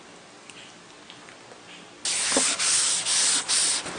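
Hand wet sanding: 400-grit wet sandpaper folded over a soft sponge block rubbed back and forth on soapy, primed fiberglass, cutting back a black guide coat. Four strokes of about half a second each start about halfway in, after near silence.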